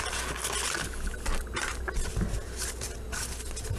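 A stack of 1989 Bowman baseball cards being thumbed through by hand: dry card-stock sliding and flicking against card in soft, irregular ticks, with one sharper snap right at the start.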